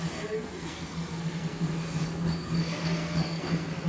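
Steady hum and rushing noise of running workshop machinery, with a thin high whine for about a second past the middle.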